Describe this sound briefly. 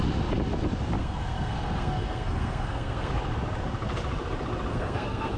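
Wind noise on the bike-mounted camera microphone, with a Benelli TRK 502 parallel-twin motorcycle engine running underneath at low road speed.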